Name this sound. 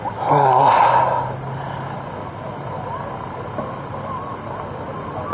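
breathing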